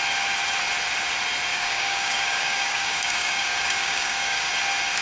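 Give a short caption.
Steady background hiss with faint whining tones, broken by a few light clicks and knocks.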